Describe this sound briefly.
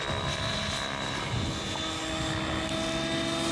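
Electric Trex 700 DFC radio-controlled helicopter flying overhead: the steady whine of its motor and rotor blades, with a pitch that wavers up and down as it manoeuvres.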